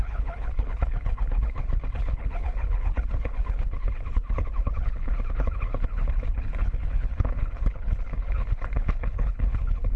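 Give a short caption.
Radio-controlled scale trail truck driving over rough dirt, heard from a camera mounted on the truck: its motor and gears whine steadily over a low rumble of the chassis jolting across the ground.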